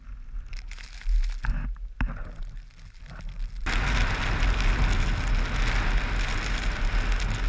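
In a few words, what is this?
wind noise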